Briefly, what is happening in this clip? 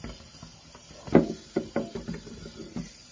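Hand-washing a plastic bowl in a stainless-steel kitchen sink: water sloshing and dripping, with scattered knocks and clatters of the bowl against the sink.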